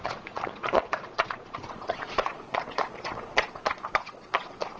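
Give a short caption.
A corgi eating sanuki udon noodles from a ceramic bowl.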